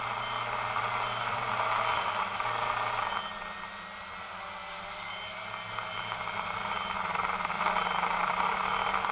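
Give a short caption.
Quanum Nova quadcopter's motors and propellers whining, heard close from the camera on the drone.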